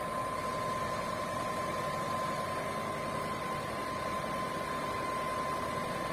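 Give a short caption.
Heavy engine running steadily at idle, with a constant high tone over the drone.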